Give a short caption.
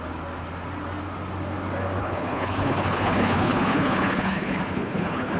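Bus engine running steadily at idle.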